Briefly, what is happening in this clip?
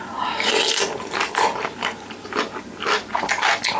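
Close-miked eating of oyster rice soup: a metal spoon scooping from a small glass bowl, and chewing with soft crunching.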